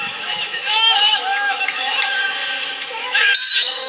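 Spectators shouting, with a run of short, high-pitched calls that grow louder, the loudest a little past three seconds in.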